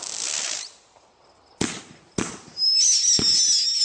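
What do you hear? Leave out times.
Hydrogen Bomb multi-shot consumer fireworks cake firing.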